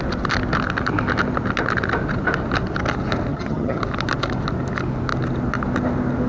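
Crinkly plastic lure packet being torn open and handled, with a clear plastic tray of soft plastic worms pulled out: rapid dense crackling for the first three or four seconds, then thinning to occasional crinkles.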